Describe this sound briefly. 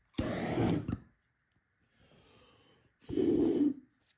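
A glass jam jar and its metal screw lid being handled and shaken on a workbench.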